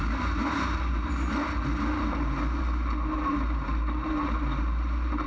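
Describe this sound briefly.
Dirt late model race car's V8 engine, heard close from a hood-mounted camera, running loud and steady, its pitch rising and falling with throttle.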